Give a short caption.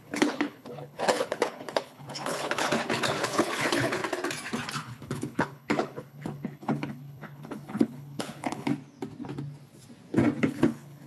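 Hard plastic toy pieces being handled: a pink plastic toy doctor-set case is opened, and its plastic instruments clatter and click against each other as they are tipped out and picked up. The sound is a busy string of small clicks and rattles, with a few louder jumbled stretches.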